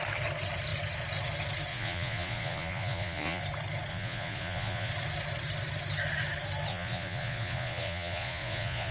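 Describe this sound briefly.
A steady low engine hum runs throughout. Over it come faint sloshing and a few small splashes from hands groping in shallow, muddy canal water.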